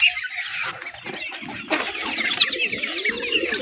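A flock of young Golden Misri chickens peeping and clucking as they feed: many short high chirps throughout, with lower clucking calls joining in from about halfway.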